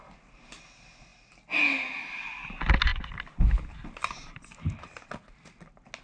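Paper crinkling and rustling as a folded sticky note is taken from a plastic hat and unfolded by hand: irregular small crackles with a couple of low handling bumps. A short rush of noise comes about two seconds in.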